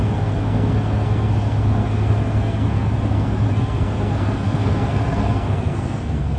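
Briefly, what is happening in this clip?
Caterpillar D6R XL crawler bulldozer's diesel engine running steadily under load while the dozer pushes soil.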